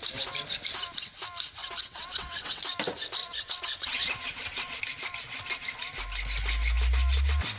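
Hacksaw cutting through a Fox 38 fork's aluminium steerer tube in a saw guide, in quick, even back-and-forth strokes, the blade ringing briefly on each stroke. One sharper knock about three seconds in.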